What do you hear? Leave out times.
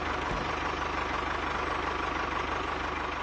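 Tractor engine running steadily.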